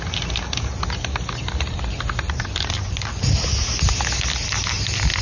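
Aerosol spray paint can in use: many short, irregular ticks and clicks, then a steady hiss of spraying that starts a little under three and a half seconds in.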